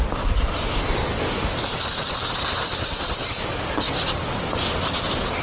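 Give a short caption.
Chalk pastel stick rubbing and scratching across paper in repeated strokes, strongest in two longer stretches.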